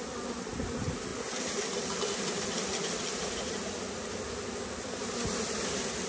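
A package of honey bees buzzing in a steady, dense hum as the wooden package box is shaken out into the hive. A few dull knocks from the box come about half a second in and again near the end.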